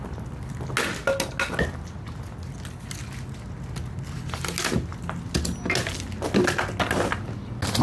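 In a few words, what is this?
dog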